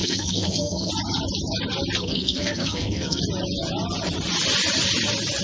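Chopped shallots and garlic sizzling in hot oil in a wok as they are stirred with a metal spatula; the sizzle grows louder about four and a half seconds in.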